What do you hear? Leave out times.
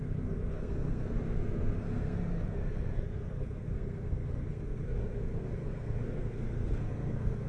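Wind rushing over the camera microphone while riding along a road.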